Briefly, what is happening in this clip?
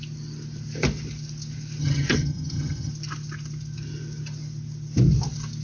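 Pliers and hook handling sounds while a hook is worked out of a flathead's mouth.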